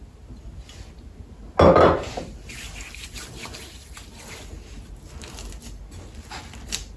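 A loud double knock of something set down on a kitchen counter about one and a half seconds in, then soft clicks and rustling from handling kitchenware and ingredients.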